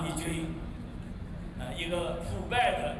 National Chiang Kai-shek Memorial Hall, Taipei - speech
Commemorate the Tiananmen Incident., Sony PCM D50 + Soundman OKM II
4 June, ~19:00